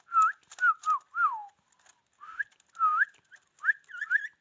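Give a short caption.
Rose-ringed (ringneck) parakeet giving runs of short whistled chirps, each note sliding up or down in pitch, in several bursts with pauses between them, among scattered sharp clicks.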